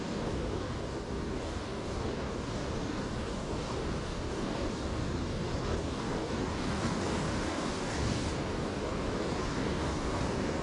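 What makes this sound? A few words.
ocean surf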